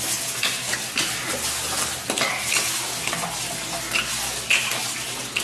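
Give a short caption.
Wet, crackly mukbang eating sounds: gloved hands tear tender stewed beef rib meat from the bone and dip it in chili sauce while the eaters chew, with many small sharp clicks and squelches.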